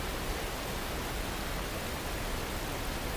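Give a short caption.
Whitewater river rushing over boulders below a waterfall: a steady, unchanging rush of water.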